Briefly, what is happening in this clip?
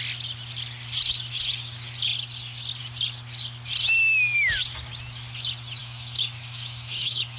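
Songbirds chirping and calling, with many short chirps overlapping throughout and an occasional downward-sliding whistle. A steady low hum runs underneath.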